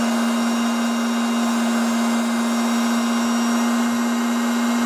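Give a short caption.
Proxxon benchtop circular saw running freely with no cut, its motor and blade turning at a steady, even pitch. It is a new saw and runs quietly and smoothly.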